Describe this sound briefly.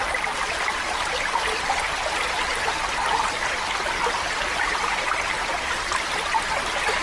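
Steady running water, like a babbling stream, with a fine, continuous trickling texture.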